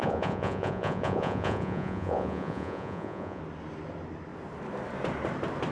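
Rapid knocking on a metal street gate: a quick even run of about ten raps, then a few more knocks near the end, over a low traffic hum.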